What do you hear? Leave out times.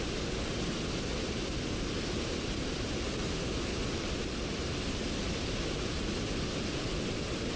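Wind buffeting the camera microphone.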